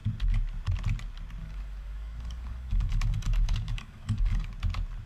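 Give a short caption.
Typing on a computer keyboard: quick, irregular keystrokes in runs.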